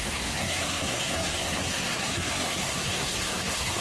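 Chicken and meat simmering in a tomato-and-vegetable sauce in an aluminium pot, a steady hiss of cooking.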